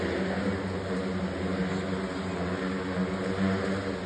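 Motorcycle engines running at steady high revs as the bikes loop inside a steel-mesh globe of death, a continuous even drone.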